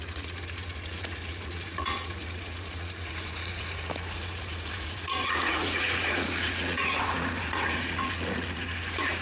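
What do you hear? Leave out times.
Metal spatula stirring and scraping a thick beef and potato curry around a wide metal karai, in runs of scraping strokes, with the food frying underneath.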